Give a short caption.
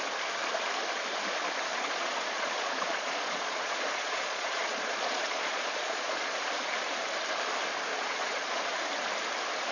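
Shallow rocky stream running steadily, an even rush of water with a few faint clicks.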